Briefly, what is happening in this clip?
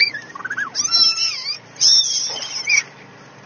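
High-pitched animal calls: a few short rising-and-falling cries.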